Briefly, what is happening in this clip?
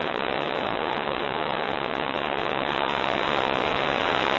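Steady rushing wind noise from airflow over the microphone of a radio-controlled model aircraft in flight, swelling and easing slowly in level, with no engine or motor tone heard.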